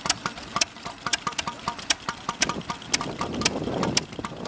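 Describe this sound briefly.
Vintage stationary engine running steadily.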